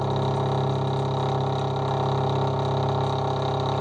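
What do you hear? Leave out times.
TRAK DPM RX2 bed mill's spindle running steadily as its cutter mills a metal part, the table fed along by hand with the handwheel.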